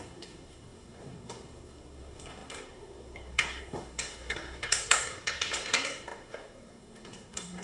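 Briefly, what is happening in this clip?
Metal clicks and rattles of Box Two V-brake arms being handled and fitted to a bike's front fork.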